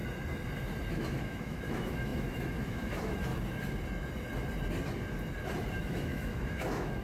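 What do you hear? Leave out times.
Container freight wagons rolling past close by.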